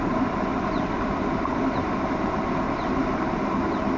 District d'Aurangabad, Maharashtra, Inde - Peaceful Ajanta
Close to the Ajanta 5th century Buddhist caves flows a river.
Maharashtra, India, October 2015